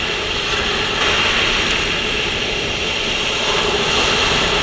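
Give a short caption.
Sea surf: waves breaking and washing up over the sand at the water's edge, a steady rush that swells and eases a little.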